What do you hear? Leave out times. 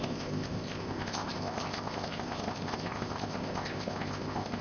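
A thin stream of tap water running steadily into a ceramic sink basin.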